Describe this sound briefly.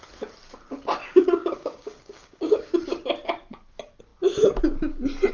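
A man laughing in stifled, breathy giggles, in several bursts with short pauses between them.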